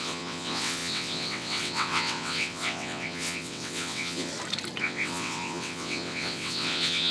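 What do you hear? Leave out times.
A flock of ducklings peeping: many short, high calls, faint and scattered.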